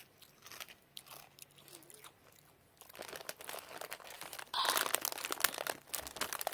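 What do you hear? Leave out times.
Someone biting and chewing crunchy food close to the microphone.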